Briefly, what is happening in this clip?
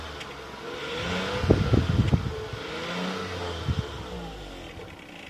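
Citroën DS3's three-cylinder petrol engine running, heard from behind the car.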